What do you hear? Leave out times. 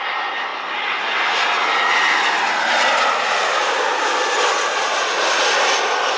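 Airbus A320 jet airliners on landing approach.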